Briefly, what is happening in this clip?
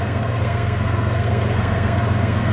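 Diesel locomotives hauling a hopper freight train, their engines droning steadily and growing louder as the train approaches.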